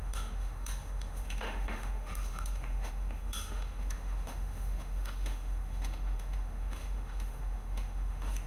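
Close-miked chewing and crunching of crispy fried turmeric rice and shredded chicken, with scattered light clicks of spoons and chopsticks against ceramic bowls, over a steady low hum.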